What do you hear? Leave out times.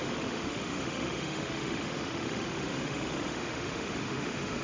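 HDPE blown-film extrusion line running during start-up.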